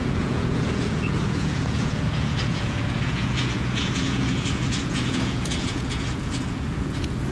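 A motor running steadily with a low hum, with a patter of faint small clicks about halfway through.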